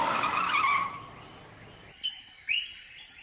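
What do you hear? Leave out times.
Songbirds chirping and singing in a run of short, quick calls.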